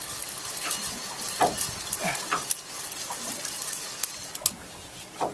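Spinning fishing reel being cranked to wind in a hooked fish: soft, irregular clicks and ticks over a faint hiss.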